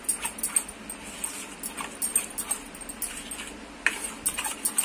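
Metal spoon stirring thin rice batter in a steel bowl, scraping and clinking against the bowl in a rapid string of short strokes with brief squeaks.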